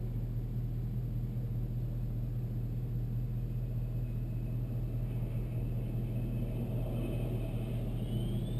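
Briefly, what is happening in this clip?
Steady low hum of an idling vehicle engine, heard from inside the cab.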